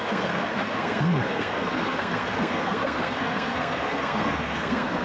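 River water rushing, a steady, even noise with no let-up.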